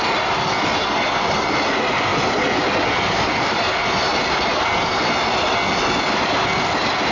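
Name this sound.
freight train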